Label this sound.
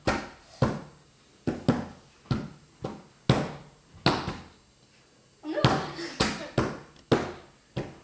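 hand slap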